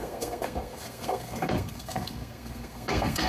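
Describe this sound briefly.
Scattered metallic clinks and knocks of hand tools and bolts as the lower ball joint is bolted to the steering knuckle.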